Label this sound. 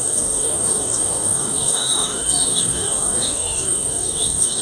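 insects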